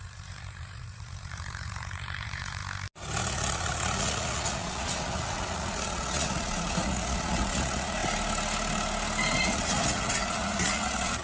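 A steady engine-like running sound from a toy tractor, with low, evenly stacked tones. It gets louder after a cut about three seconds in.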